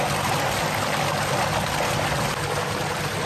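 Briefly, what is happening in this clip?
Low, quiet outdoor background with a few light clicks.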